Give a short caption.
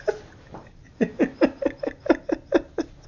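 A man laughing: a few soft breaths.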